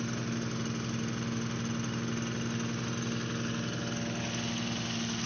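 Engine of a portable rice thresher running steadily with an even hum. Just before the end the sound abruptly turns duller.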